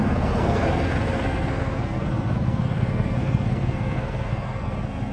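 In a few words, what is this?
truck engine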